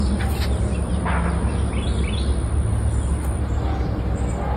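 Outdoor yard ambience: a few birds chirping now and then over a steady low rumble, with a thin high steady tone that stops about three seconds in.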